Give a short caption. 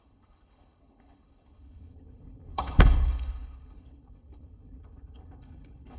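Wooden apartment front door being opened and shut: a few small clicks and rattles.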